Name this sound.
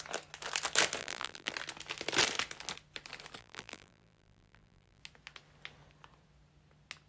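candy wrapper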